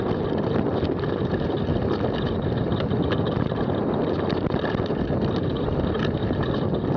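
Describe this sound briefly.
Mountain bike descending a rocky forest trail at speed: constant rattling and knocking of tyres and frame over loose stones and roots, under a steady rush of wind on the action camera's microphone.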